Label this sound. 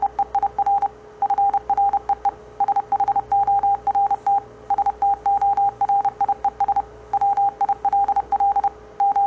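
Morse code tone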